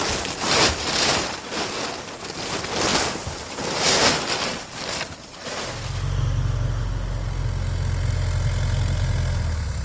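Gusty rushing noise for the first half, then a steady low engine hum, a motor idling, that starts about halfway through and cuts off just before the end.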